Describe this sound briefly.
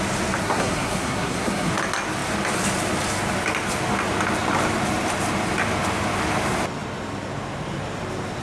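Steady hiss and hum of a commercial kitchen with gas burners lit under frying pans, as pulled beef cooks.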